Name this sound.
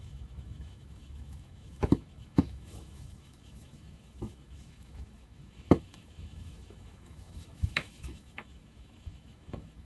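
handling noise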